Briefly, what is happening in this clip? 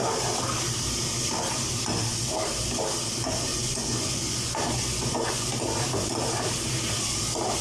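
Chopped onion, tomato, potato and green chili sizzling in an aluminium pot.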